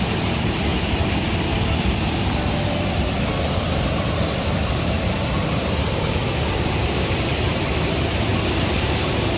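Steady roar of Kalambo Falls, a very high single-drop waterfall plunging into its gorge.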